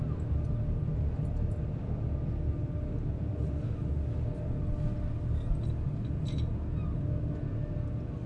Quai des Frégates, Saint-Nazaire, France - Saint-Nazaire, buoy and beacon cemetery
Buoy and beacon cemetery and Cargill factory